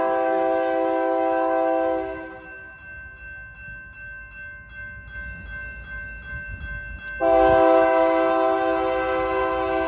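Diesel locomotive's multi-chime air horn sounding two long blasts several seconds apart: the first ends about two and a half seconds in, the second starts about seven and a half seconds in. Between the blasts a quieter low rumble of the passing train.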